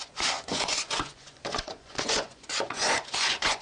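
Scissors cutting through manila file-folder card: a quick, irregular series of snips with the rustle of the card being handled.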